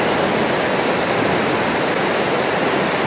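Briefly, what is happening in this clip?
Steady seashore ambience: an even rush of seawater at a rocky, shelly shore, with no separate wave breaks or other events.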